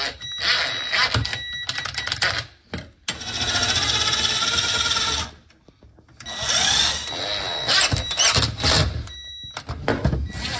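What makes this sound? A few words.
power drill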